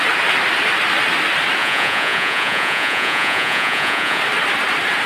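Steady rain falling, an even hiss that holds at one level without a break.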